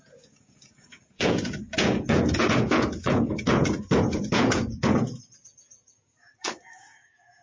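A rapid run of about ten heavy thuds, two or three a second, stopping about five seconds in, followed by a single sharp knock near the end.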